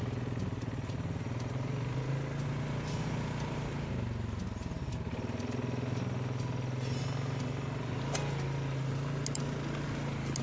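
ATV engine running steadily under way, its pitch swelling and easing slightly, with a few sharp ticks near the end.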